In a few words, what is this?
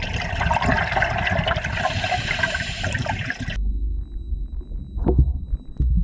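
pool water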